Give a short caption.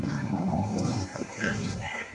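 Dogs play-growling in long low rumbles with short breaks between them.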